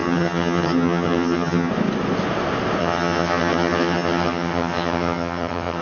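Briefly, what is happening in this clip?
Class 153 single-car diesel multiple unit drawing slowly into the platform: a steady rumble from its underfloor diesel engine and wheels on the rails.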